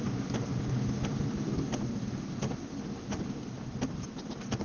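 Vehicle engine running while driving on a wet road, heard from inside the cab, with the hiss of tyres on water. Sharp ticks recur about every two-thirds of a second over it.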